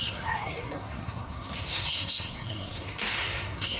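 Rainbow lorikeets feeding on nectar from a hand-held cup, giving short high chirps, then one loud harsh burst a little past three seconds in.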